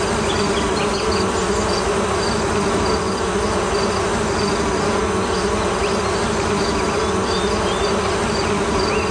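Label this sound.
insects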